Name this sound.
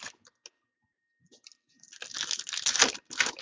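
foil wrapper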